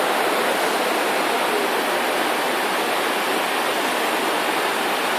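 Steady rushing of running water, like a mountain stream, an even hiss with no beat or pitch.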